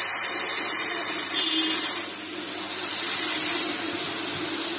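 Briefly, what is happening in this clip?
Hot air rework station blowing a steady hiss of hot air onto a small IC on a phone circuit board, melting the solder paste so the chip seats itself.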